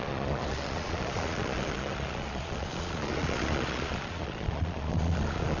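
Wind buffeting the microphone over the wash of small waves on the shore, with stronger low gusts near the end.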